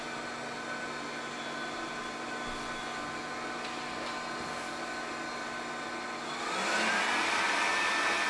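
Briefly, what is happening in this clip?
Electric fan blowing air up a tube, running with a steady whine whose speed is varied.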